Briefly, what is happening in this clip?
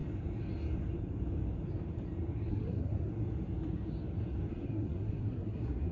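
Running noise heard inside a moving passenger train carriage.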